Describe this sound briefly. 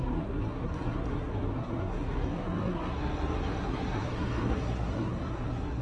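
Steady, loud drone of a ship's engine-room machinery heard in the workshop: an unbroken rumble with a low hum and no individual knocks or changes.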